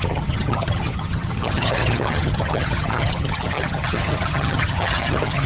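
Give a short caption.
Shallow seawater lapping and splashing around the wading angler.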